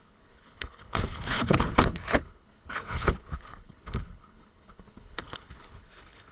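Honeybees crawling and bumping over the camera inside the hive, their scratching and tapping close to the microphone coming in irregular bursts, loudest about one and a half seconds in.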